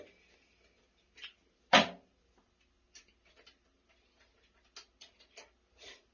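Scattered light clicks and taps from handling, with one louder knock a little over one and a half seconds in.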